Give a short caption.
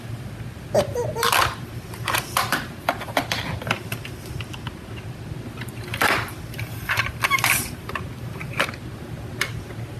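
Hard plastic toy playset parts being handled: scattered light clicks and knocks.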